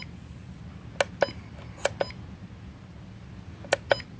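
Plastic buttons on a Hubsan X4 H107L transmitter being pressed and released, giving four pairs of short, sharp clicks about a second apart as the sensitivity settings are stepped through.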